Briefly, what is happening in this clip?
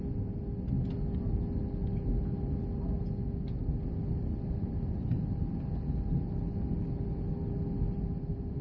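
Steady rumble of airflow and engines inside the cabin of an Airbus A321 during its descent.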